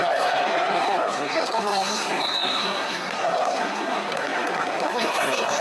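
A basketball bouncing on an arena's hardwood court during play, under the chatter of many spectators' voices in the stands.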